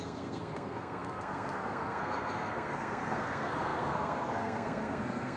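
A car passing on the street, its tyre and engine noise swelling and then fading over several seconds. The last notes of the church's steeple bells ring out in the first moment.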